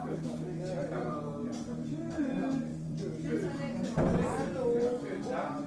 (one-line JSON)
{"title": "essen - zur kleinen krone", "date": "2009-10-20 18:15:00", "description": "zur kleinen krone", "latitude": "51.46", "longitude": "7.01", "altitude": "70", "timezone": "Europe/Berlin"}